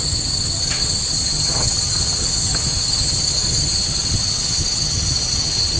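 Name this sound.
cicada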